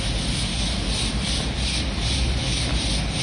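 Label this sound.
footsteps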